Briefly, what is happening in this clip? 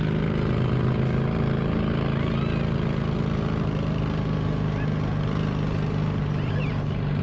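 Engine of the vehicle towing a train of barrel-car ride seats, running steadily as it pulls the train along, with a few faint high squeaks or voices now and then.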